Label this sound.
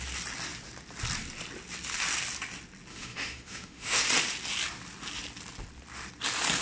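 plastic wrap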